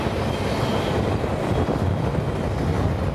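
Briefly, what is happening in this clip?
Freight train cars rolling past close by: a steady, loud rumble of steel wheels on the rails with rapid, irregular clatter.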